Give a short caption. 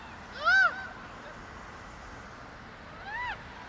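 A bird calling.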